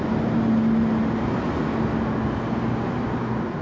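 Steady urban traffic noise, an even roar with a low steady hum running through it.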